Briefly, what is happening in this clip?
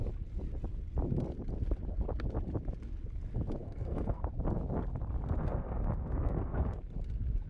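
Mountain bike rolling fast over a dirt singletrack: constant tyre and suspension rumble under wind buffeting the camera's microphone, with frequent small clicks and rattles from the bike.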